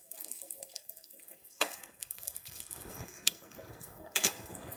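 Diced guanciale sizzling gently in a pan as its fat slowly renders out, with a few sharp clicks about two seconds in and near the end.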